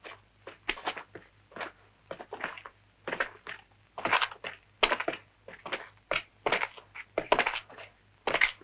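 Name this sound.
footsteps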